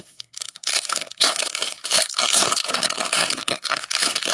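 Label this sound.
card pack wrapper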